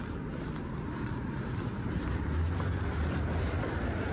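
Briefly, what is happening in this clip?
Street traffic: a car driving past close by on the road.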